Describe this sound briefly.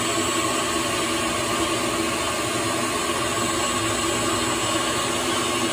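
Steady machine whir with several constant tones in it, running evenly without a break.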